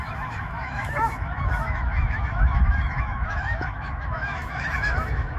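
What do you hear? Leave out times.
A flock of geese honking in a dense, many-voiced chorus that grows steadily louder as the flock comes nearer.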